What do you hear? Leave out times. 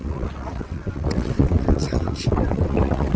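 Wind buffeting the microphone: a steady low rumble, with faint indistinct voices behind it.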